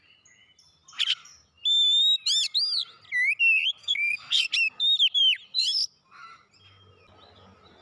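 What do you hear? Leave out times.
Oriental magpie-robin singing loud, varied whistled phrases of quick rising and falling notes.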